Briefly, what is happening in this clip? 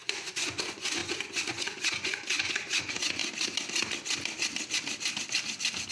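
A tomato being sliced on a Bruno (Kitchen Master) mandoline-style salad cutter, its plastic holder pushed rapidly up and down over the blade.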